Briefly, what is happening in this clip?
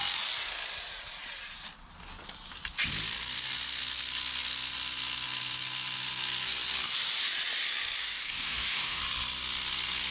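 Electric rotary hammer chiselling away an old, crumbling concrete foundation, running in long bursts and stopping briefly a few times before starting again.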